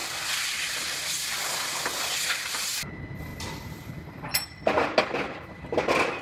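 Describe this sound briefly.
Clinks and clanks of steel frame-rack fixtures being handled and fitted under a truck, in scattered quick clusters.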